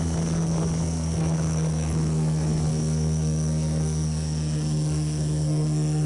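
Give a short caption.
RC model Super Cub's motor and propeller running in flight, heard from the onboard camera.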